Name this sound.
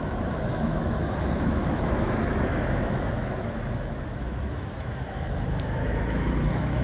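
traffic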